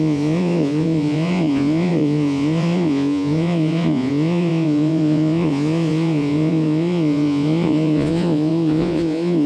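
Enduro dirt bike engine running at mid revs with short throttle blips about twice a second, its pitch rising and falling with each blip as the bike is ridden over trail terrain.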